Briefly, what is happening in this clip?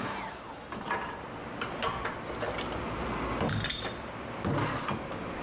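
Welds on 1000-watt HID light transformers breaking with many sharp, loud cracks and knocks, like a gun going off.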